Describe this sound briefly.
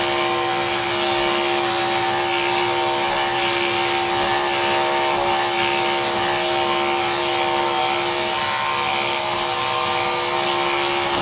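Electric dog grooming clippers running with a steady buzz at one constant pitch while they clip a dog's coat.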